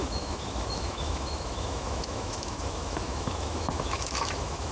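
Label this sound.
squirrel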